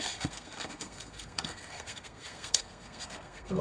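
Paper and thin card being handled and slid into a card pocket: soft rustling and rubbing, with a single sharp click about three seconds in.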